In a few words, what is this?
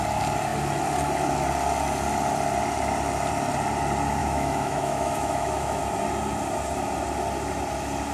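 motorboat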